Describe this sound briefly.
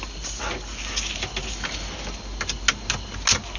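Metal frame of a Dell P2415Q monitor panel being unclipped by hand.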